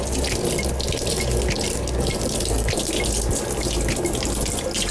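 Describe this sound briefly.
Water from a kitchen-style sink hand sprayer running steadily and splashing onto a dog's wet coat over a steel sink.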